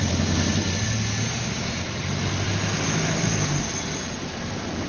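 Cuyi MK630 vinyl cutter's carriage motors humming as the cutting head is jogged into line with a registration mark. The hum steps up in pitch a couple of times and stops about three seconds in.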